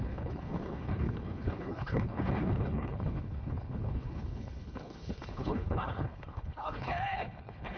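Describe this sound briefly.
Horses cantering on a sandy dirt track, their hoofbeats mixed with heavy wind rush on the microphone of a camera worn by one of the riders.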